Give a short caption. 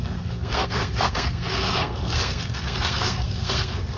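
A large yellow sponge soaked in thick dish soap and baking soda foam is squeezed and kneaded by gloved hands, making a run of wet, squishy squelches with crackling suds.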